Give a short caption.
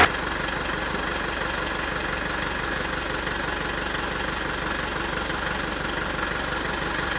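A car engine idling steadily.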